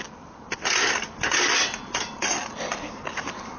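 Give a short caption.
Scattered light clicks and knocks of hard objects.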